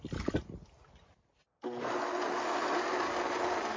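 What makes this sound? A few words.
blender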